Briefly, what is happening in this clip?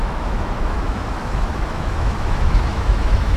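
City street traffic: motor vehicles passing over a steady road hum.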